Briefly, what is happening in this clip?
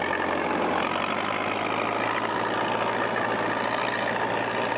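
SK-5 Niva combine harvester running steadily under load while cutting buckwheat into windrows, its engine and header machinery heard loud from the cab.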